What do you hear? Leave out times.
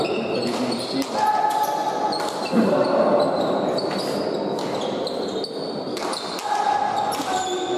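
A pelota ball being struck and smacking off the walls and floor of an indoor court, a series of sharp impacts echoing in the hall.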